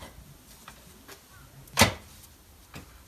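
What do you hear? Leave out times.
Headlight unit being handled and fitted into a Suzuki Wagon R's front end: a series of light plastic clicks and knocks.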